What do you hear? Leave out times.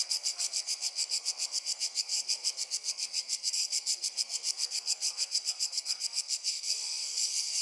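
Summer insects singing in a steady, high-pitched chorus of rapid, even pulses that never lets up.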